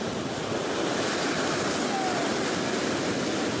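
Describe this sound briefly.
Ocean surf: small waves breaking and washing up a sandy beach in a steady wash of noise.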